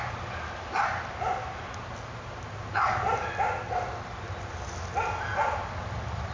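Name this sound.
dog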